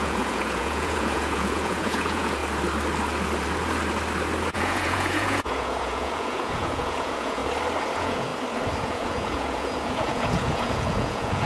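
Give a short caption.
Shallow stream running and trickling over rocks, a steady rush of water that changes abruptly a few times where the footage is cut.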